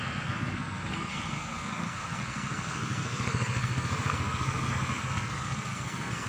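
Motorbike engines passing along a road, the sound swelling about halfway through and easing off again.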